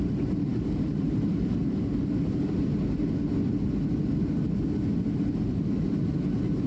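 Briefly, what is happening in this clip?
Cabin noise inside a Boeing 737-700 on approach: a steady low rumble of its CFM56-7B jet engines and airflow, heard from a window seat beside the wing.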